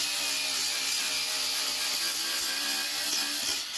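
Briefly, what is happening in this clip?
Small electric angle grinder with a sanding disc running under load, grinding paint and body filler back off a rusty steel sill. Its motor whine wavers steadily as the disc is pressed on.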